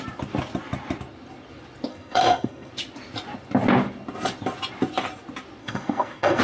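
Spoon stirring cake batter in a bowl, clinking and scraping against the bowl, with two louder knocks about two and a half and four seconds in.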